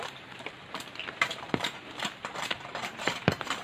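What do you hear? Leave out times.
Dry twigs and branches snapping and cracking as they are broken and pulled by hand, irregular sharp cracks with a few louder snaps, over rustling leaves.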